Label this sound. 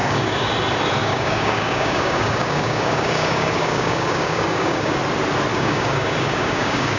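traffic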